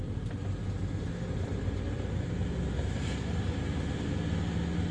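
Isuzu Crosswind running steadily in gear as its freshly overhauled manual transmission is road-tested, a continuous low engine and drivetrain rumble. A single sharp click comes near the end.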